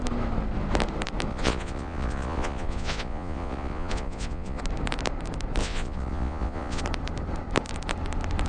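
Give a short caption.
Motorcycle engine under way with wind noise on the microphone. The engine pitch climbs through the gears and drops back at three shifts.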